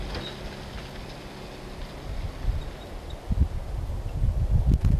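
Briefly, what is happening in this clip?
A boat slides off its trailer with a rush of water while the pickup truck's engine runs and shifts in pitch as it pulls up the ramp.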